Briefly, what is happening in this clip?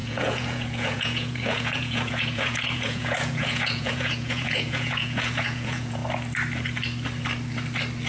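Close-miked eating of a seafood boil.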